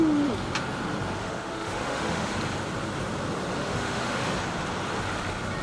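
A sailing yacht under engine in calm water: a steady engine drone mixed with the rush of water and wind. Near the start, a short falling vocal sound stands out above it.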